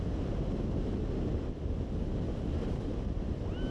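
Heavy wind buffeting on the microphone over the rushing water of a small motorboat planing at speed.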